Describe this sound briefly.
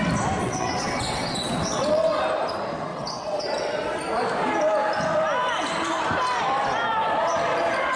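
Gym sound of a youth basketball game: a basketball dribbling and bouncing on the hardwood floor, sneakers squeaking, and players and spectators calling out, all echoing in the large hall.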